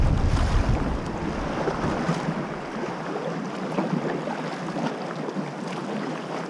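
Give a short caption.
Sea water sloshing and lapping around a sit-on-top kayak, with irregular splashes of paddle strokes.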